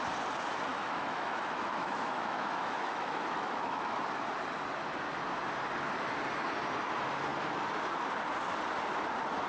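Road traffic on a busy city street: a steady wash of tyre and engine noise from passing vehicles, with a van and a flatbed lorry going by close at the start, swelling slightly about two-thirds of the way through.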